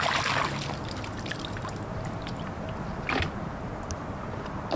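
Shallow water splashing and sloshing: a burst at the start, then quieter trickling with a few light clicks and another short splash just after three seconds.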